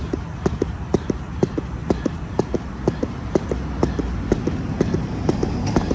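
A 3.5 lb weighted jump rope being skipped on a plyo mat: the rope slaps the mat and the feet land in a steady rhythm of sharp knocks, about two a second.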